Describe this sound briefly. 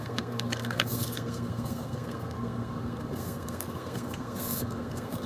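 Double-sided tape being pulled off its roll and pressed by hand along the edges of a chipboard cover: small crinkly, scratchy handling noises, with three short rasping pulls of tape.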